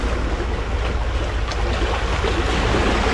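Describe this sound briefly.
Small sea waves washing onto a pebble shore.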